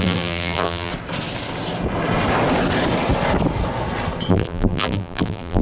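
Wind buffeting the microphone over a vehicle's low rumble during a thunderstorm, swelling in the middle, with several sharp knocks in the second half.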